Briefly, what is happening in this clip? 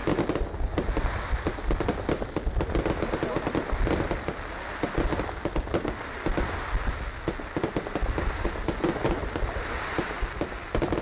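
Fireworks display: a dense, unbroken run of loud bangs and crackles.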